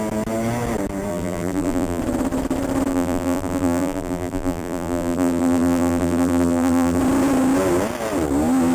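Honda CR85 two-stroke single-cylinder dirt bike engine revving hard under way. It climbs through the revs, holds a high steady note, then its pitch swings rapidly up and down near the end.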